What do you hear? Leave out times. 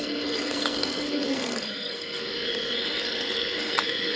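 Electric hydraulic pump of a 1:14 scale RC hydraulic excavator running with a steady whine.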